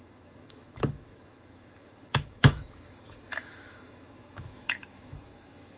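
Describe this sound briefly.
Small brass hammer tapping a pin back into the frame of a CZ P-07 pistol: sharp metallic taps, some single and some in pairs.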